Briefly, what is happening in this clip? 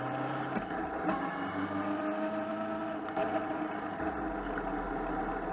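Motorcycle engine accelerating through the gears under wind and road noise.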